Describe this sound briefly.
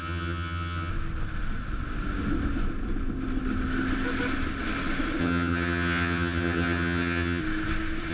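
Onboard sound of a solar race car at speed: steady wind and road rumble over the body-mounted camera.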